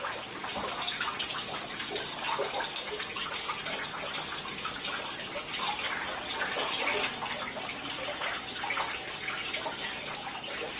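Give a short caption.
Water from a rock fountain's spout pouring as a thin stream into a small pool among rocks, a steady splashing.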